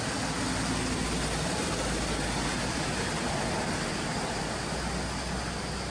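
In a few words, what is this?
vehicle engine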